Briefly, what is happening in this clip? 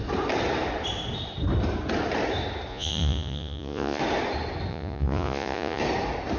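Squash rally: the ball cracking off rackets and smacking against the court walls in quick, irregular succession, with shoes squeaking on the wooden floor, all echoing in the enclosed court.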